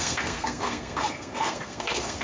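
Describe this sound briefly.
Four-week-old Belgian Malinois puppies at play: several brief high whimpers and yips, over many short clicks and scuffles as they move about on a tile floor.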